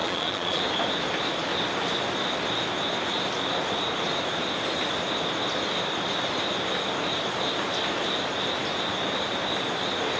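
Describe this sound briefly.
Steady insect chorus: an unbroken high, slightly pulsing trill over a soft background hiss of outdoor ambience.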